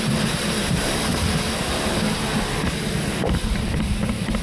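A steady mechanical hum, with a single sharp knock about three seconds in and a few light clicks after it.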